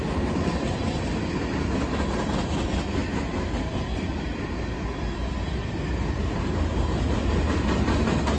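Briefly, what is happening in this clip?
Freight train cars rolling past at trackside: a loud, steady rumble of steel wheels on the rails, with the clatter of wheels over the track.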